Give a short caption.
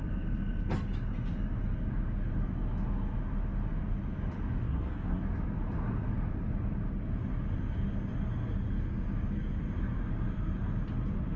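ABe 4/12 'Saphir' electric railcar heard from the driver's cab, running with a steady deep rumble.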